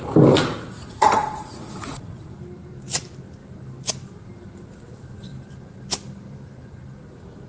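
Small handling noises and a few knocks from wires and parts, then three short sharp clicks spread over the next few seconds: a pocket lighter's spark wheel being struck to light it for shrinking heat-shrink tubing over butt-spliced wires.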